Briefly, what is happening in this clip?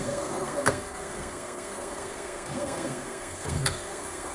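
A pull-down kitchen faucet's sprayer head being handled, giving two sharp clicks.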